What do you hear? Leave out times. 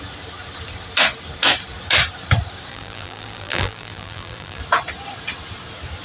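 Hard plastic clicks and knocks from a folding plastic laundry basket being handled and its lid fitted: about ten sharp, irregular clicks.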